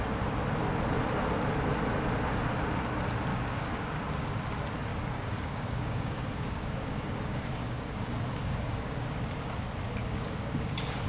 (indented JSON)
{
  "title": "Ascolto il tuo cuore, città. I listen to your heart, city. Several chapters **SCROLL DOWN FOR ALL RECORDINGS** - Round midnight with light rain in the time of COVID19 Soundscape",
  "date": "2020-06-08 23:42:00",
  "description": "\"Round midnight with light rain in the time of COVID19\" Soundscape\nChapter CIII of Ascolto il tuo cuore, città, I listen to your heart, city\nMonday, June 8th – Tuesday June 9th 2020. Fixed position on an internal terrace at San Salvario district Turin, ninety-one days after (but day thirty-seven of Phase II and day twenty-four of Phase IIB and day eighteen of Phase IIC) of emergency disposition due to the epidemic of COVID19.\nStart at 11:42 p.m. end at 00:01 a.m. duration of recording 19'22''.",
  "latitude": "45.06",
  "longitude": "7.69",
  "altitude": "245",
  "timezone": "Europe/Rome"
}